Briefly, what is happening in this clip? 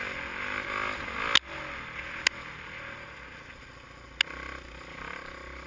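Honda XR200 dirt bike's four-stroke single-cylinder engine under way on a woods track, the throttle opening and easing off, heard through a GoPro's housing. Sharp knocks cut in a few times.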